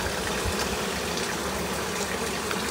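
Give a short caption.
A wild honeybee colony buzzing steadily on its open comb, a low continuous hum of many bees.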